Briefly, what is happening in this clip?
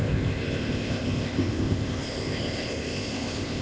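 Canadian National double-stack intermodal freight train rolling past: a steady, loud rumble of the loaded well cars on the rails.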